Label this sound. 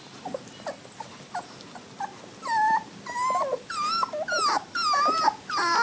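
puppy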